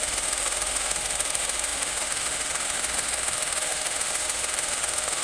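Chevrolet Onix three-cylinder engine idling steadily with the clutch not yet pressed, with a steady mechanical noise from the gearbox area. The noise appeared after an aftermarket Helper clutch was fitted and was gone once the original clutch went back in.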